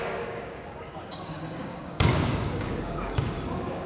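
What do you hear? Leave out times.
Players' voices calling and chatting in a large, echoing sports hall, with repeated sharp thuds of a ball being hit and bouncing on the court during a volleyball game.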